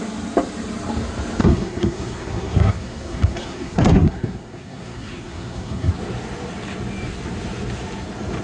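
Scattered knocks and clatters of debris and tools being handled on a sink cabinet floor, about six in all, the loudest about four seconds in, over a steady low background hum.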